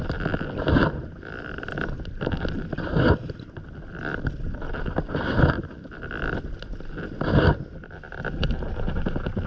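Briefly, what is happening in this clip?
Stand-up paddle strokes on an inflatable paddleboard.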